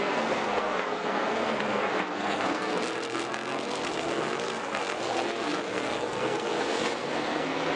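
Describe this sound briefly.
Several race car engines running hard through a corner, one after another. Their engine notes overlap in waves that rise and fall in pitch as the cars pass.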